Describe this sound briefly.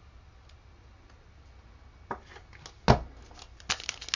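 Foil wrapper of a 2020-21 Mosaic UEFA Euro trading-card pack being torn open and crinkled by hand.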